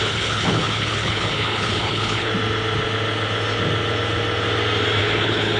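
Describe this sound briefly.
Radio-controlled 6x6 tipper truck's electric drive whining steadily as it drives, over a steady hiss and low hum.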